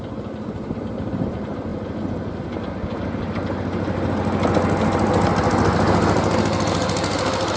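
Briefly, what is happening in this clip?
Miniature railroad train approaching and passing.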